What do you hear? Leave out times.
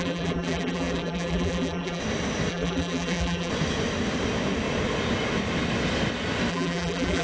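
NS ICM "Koploper" intercity electric train running past along the track.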